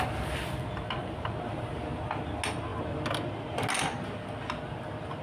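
Garrard automatic record changer ticking and clicking as it runs: a few irregular sharp clicks over a faint steady hiss, with one louder clack about three and a half seconds in.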